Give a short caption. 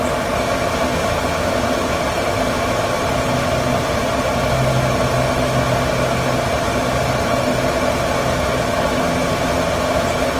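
Camp Chef pellet grill running under a Savannah Stoker controller: a steady fan hum throughout.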